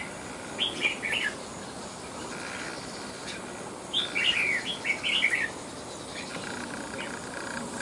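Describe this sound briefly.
Red-whiskered bulbul singing.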